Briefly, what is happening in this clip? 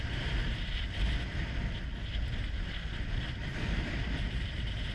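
Burton Canyon snowboard sliding and carving over groomed snow at speed, a steady scraping hiss, with wind buffeting the camera microphone.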